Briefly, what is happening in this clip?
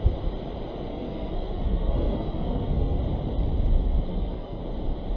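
Sea surf surging and washing over rock ledges.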